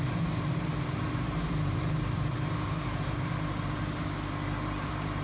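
Steady low mechanical rumble with a faint constant hum, like an engine running; no bird calls.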